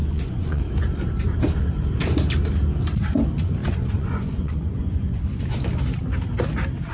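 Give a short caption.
Two puppies, a Labrador and a Rottweiler, scuffling and moving about on paving: scattered short taps and knocks.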